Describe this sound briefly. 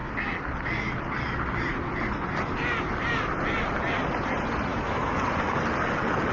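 Ducks quacking in runs of short, rapidly repeated calls, over steady outdoor background noise.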